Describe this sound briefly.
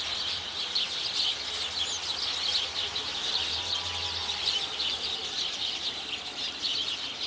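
A large flock of birds chattering and chirping, with many short calls overlapping in a dense, unbroken din.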